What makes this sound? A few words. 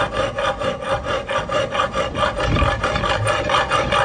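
hacksaw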